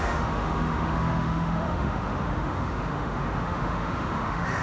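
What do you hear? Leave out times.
Electric passenger train approaching along a station platform.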